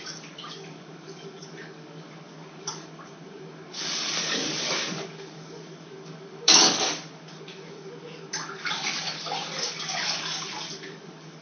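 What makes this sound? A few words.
water tap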